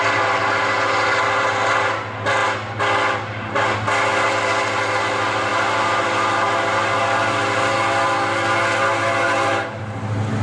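Diesel freight locomotive's air horn sounding a chord: a long blast, two short ones, then a long held blast that cuts off about nine and a half seconds in. Under it and after it comes the steady rumble of the train running past.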